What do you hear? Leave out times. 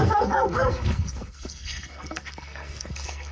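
German Shepherd dogs barking.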